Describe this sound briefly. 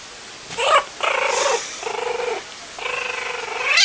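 Cries from a kitten or puppy during a rough play-fight between the two.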